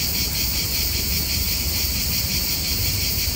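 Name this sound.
chanting voice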